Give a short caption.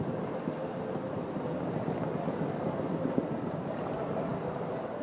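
Steady rush of wind and churning water as a sailboat drives through rough seas, with wind buffeting the microphone.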